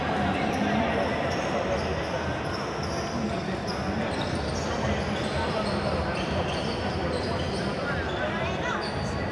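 Indistinct voices and scattered thuds, like a ball bouncing or feet on the court, echoing around an indoor sports hall.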